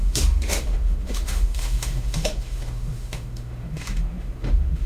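Plastic shrink wrap being slit and peeled off a small metal trading-card tin, crinkling and tearing in quick, irregular crackles, with low handling bumps underneath.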